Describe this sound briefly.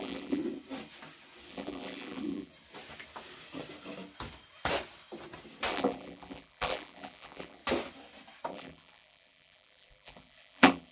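Thin wooden rolling pins rolling flatbread dough out on round wooden boards.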